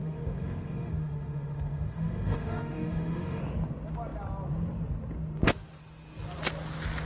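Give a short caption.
Engine of a Kantanka limousine tricycle running with a steady low drone as it moves slowly.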